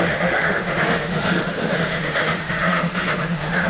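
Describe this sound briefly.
Pt47 2-8-2 steam locomotive working hard up a grade, its exhaust beating in a rapid, even chuff over the low rumble of the train.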